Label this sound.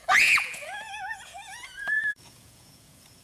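scream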